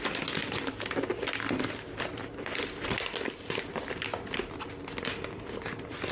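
White paper rustling and crinkling in irregular crackles as it is folded and pressed flat by hand.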